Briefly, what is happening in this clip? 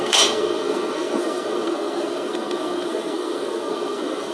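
Steady electric hum of an industrial sewing machine's motor running without sewing.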